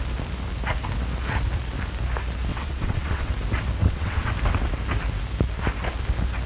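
Noise of an old film soundtrack: a steady low hum with irregular crackles and pops scattered throughout.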